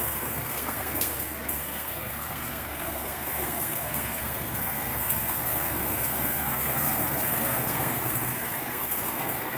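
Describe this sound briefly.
Heavy rain downpour falling on a paved road and a roof: a loud, steady hiss of rain.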